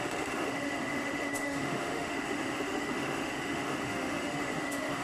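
Mini mill spindle turning slowly with a drill bit cutting down through a metal plate: a steady whine from the mill over the even noise of the cut.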